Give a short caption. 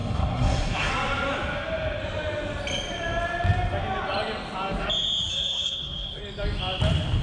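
Indoor volleyball rally in a large echoing sports hall: the ball is struck and bounced, and players' shoes scuff and squeak on the wooden court, with players' voices calling out.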